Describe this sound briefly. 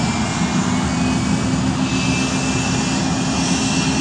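Bombardier Challenger business jet's twin turbofan engines running at taxi power: a loud, steady rush with a high whine that drifts slowly up and down in pitch, and a low steady hum underneath.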